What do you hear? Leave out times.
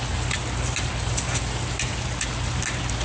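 Dog chewing a thick rope.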